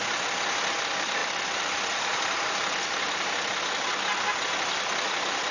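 Steady din of city street traffic, with cars and taxis running.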